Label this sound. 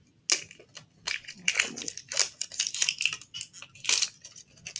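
plastic packaging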